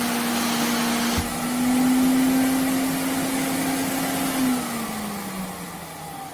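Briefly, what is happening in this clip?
Vacuum cleaner running with a steady motor hum and rushing air that swells louder now and then.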